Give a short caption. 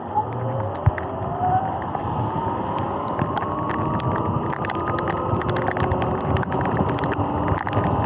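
Sur-Ron X electric dirt bike pulling away.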